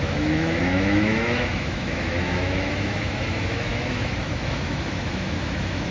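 A motor vehicle's engine accelerating: its pitch rises over about two seconds starting about half a second in, then levels off and fades, over a steady background hiss.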